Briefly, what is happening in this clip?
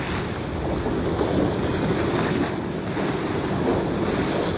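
Wind buffeting the microphone in gusts, a steady rushing noise, with harbour water washing underneath.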